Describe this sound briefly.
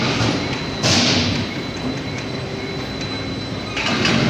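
Metal-working factory noise.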